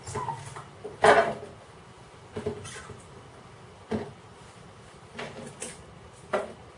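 Kitchen knife cutting a leek on the worktop, with chopped pieces handled into a bowl: a few separate knocks and taps, the loudest about a second in.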